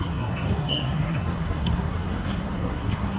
Erchong Floodway, New Taipei City - Hot summer
Basketball, Birdsong, Rode NT4+Zoom H4n